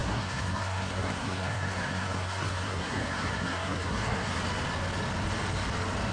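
Sugarcane harvester and the tractor pulling its haul-out wagon running steadily at work: a constant diesel engine drone with a low hum underneath.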